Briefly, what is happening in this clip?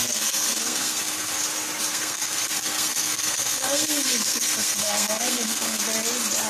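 Thick tom yum paste sizzling in a stainless steel pot, with a steady hiss.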